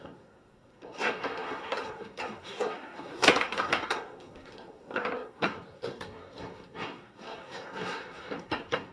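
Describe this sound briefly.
Table football being played: the ball clacking against the plastic players and knocking around the table.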